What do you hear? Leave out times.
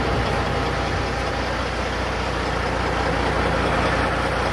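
Diesel engine of a waste-hauling truck idling, heard close to the truck's wheels and underside.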